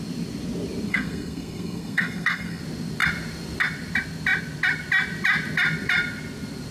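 Turkey call worked in a run of about a dozen sharp yelping notes, spaced out at first and then quickening to about three a second before stopping. It is a first call made to get a gobbler to gobble back.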